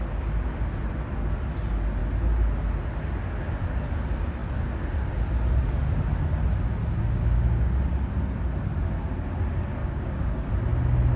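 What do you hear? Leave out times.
City street traffic.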